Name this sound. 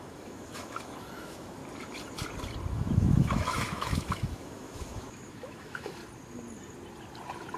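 wading water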